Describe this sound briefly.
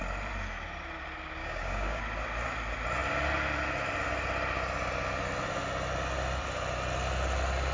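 Heavy diesel engine of a wheel loader working a log fork, rising and falling in strength over and over as the machine takes load lifting logs.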